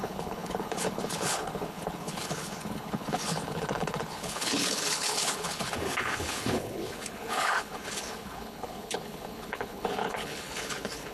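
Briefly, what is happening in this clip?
Hands handling thin pine frame strips on a workbench: scattered rubbing and scraping of wood on the bench top, with a few sharp knocks and clicks.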